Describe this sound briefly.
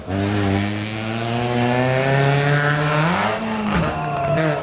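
Fiat Palio rally car engine running hard, its revs rising and falling again and again as it drives a tight stage.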